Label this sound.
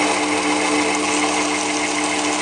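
lathe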